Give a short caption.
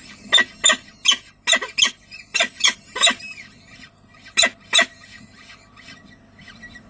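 Peregrine falcons calling at the nest during a feeding of the downy chicks.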